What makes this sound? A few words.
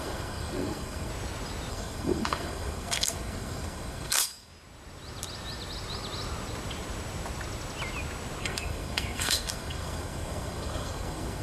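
shotgun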